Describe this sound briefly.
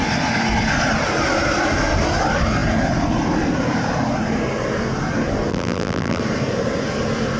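Propane shrink-wrap heat gun running steadily, blowing its flame onto plastic shrink-wrap to shrink it tight over a boat.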